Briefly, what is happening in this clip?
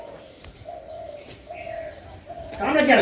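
A dove cooing in a run of low, even notes, with a few faint high bird chirps.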